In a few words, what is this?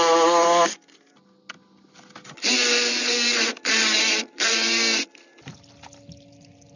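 power tool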